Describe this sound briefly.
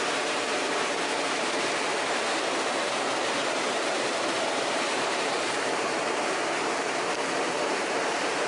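Shallow stream rushing steadily over rocks, a continuous even wash of water.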